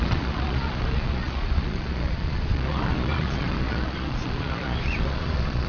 varigotti, via aurelia, beach
atmosphere at a private beach in the afternoon, traffic passing by, ball games, the tickling of the sweet water shower, the drift of the sea
soundmap international: social ambiences/ listen to the people in & outdoor topographic field recordings
28 July